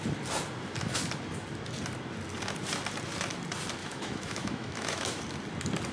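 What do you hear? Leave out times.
Thin clear plastic clamshell container crinkling and crackling, with foam net sleeves rustling, as durian pieces are pressed into it by hand; the crackles come irregularly.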